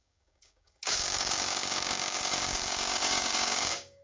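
Cordless impact wrench hammering on a 12 mm cylinder head bolt of a Briggs & Stratton Vanguard V-twin for about three seconds, starting about a second in. The tool is twisted while it runs to break the stuck bolt loose, then cuts off.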